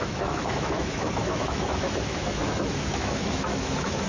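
Footsteps and the tips of trekking poles clicking and tapping on a gravelly, icy trail over a steady rushing noise.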